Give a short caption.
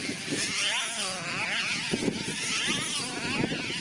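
Model tether cars running flat out round a circular track. Their small two-stroke engines give a high-pitched whine that rises and falls in pitch with each lap.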